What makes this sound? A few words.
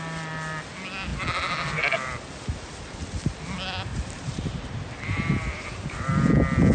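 sheep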